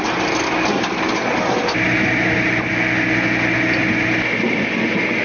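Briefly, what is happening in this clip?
Firewood processor at work, a combined machine that saws, splits and conveys logs.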